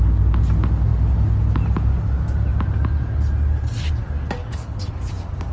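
Tennis ball bounced several times on a hard court, then a racket striking the ball about four seconds in, as sharp separate clicks over a low background rumble that fades.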